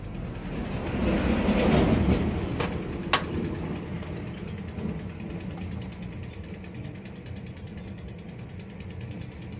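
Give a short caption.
A steady low hum and rumble.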